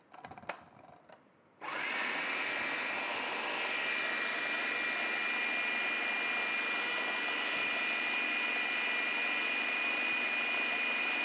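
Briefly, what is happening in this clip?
An AEX electric food chopper runs with a steady high whine, grinding cooked meat korma and lentils into a haleem paste.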